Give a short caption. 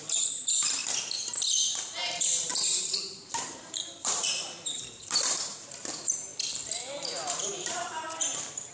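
Irregular footfalls and stamping lunges of badminton shadow footwork on a hard indoor court floor, with voices talking throughout.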